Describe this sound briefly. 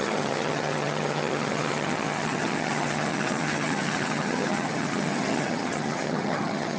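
Ocean surf washing over the rocks of a tide pool.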